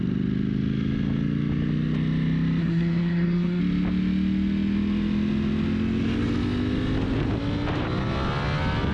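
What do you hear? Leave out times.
Superbike engine pulling under acceleration.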